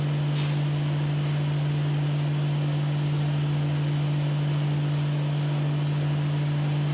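A steady low hum, with a few faint ticks as thread is drawn through the guides of a leather sewing machine.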